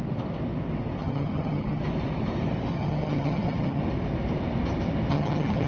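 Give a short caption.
New York City subway train on elevated track running into the station alongside the platform.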